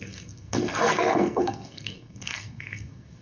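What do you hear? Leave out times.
Penne in a thick sauce being stirred and tossed with a spatula in a nonstick pan.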